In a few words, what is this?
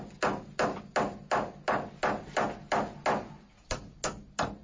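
hammer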